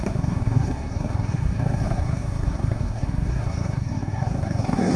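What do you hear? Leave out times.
Motorcycle engine running with the throttle worked up and down, its pitch wavering as over rough ground.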